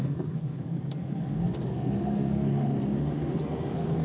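Car engine and road noise heard from inside the cabin while driving on a highway: a steady low hum over an even rumble.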